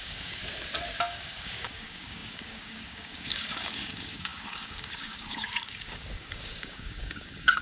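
Liquid trickling, then a quick run of sharp clinks with a short ringing tone near the end.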